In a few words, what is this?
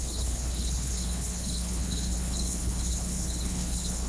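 cricket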